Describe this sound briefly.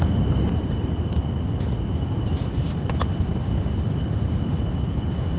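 Crickets chirping in a steady high trill over a constant low roar.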